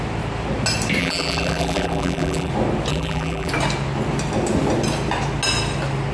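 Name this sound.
cutlery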